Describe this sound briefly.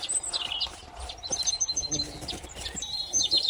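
Small songbirds chirping and singing on and off, in quick series of short, evenly spaced high notes, over scattered low thuds and rustles.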